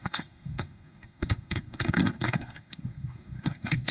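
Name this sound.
plastic bag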